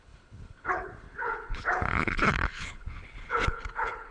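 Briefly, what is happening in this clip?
Small dogs barking again and again in quick runs of high barks with short pauses between.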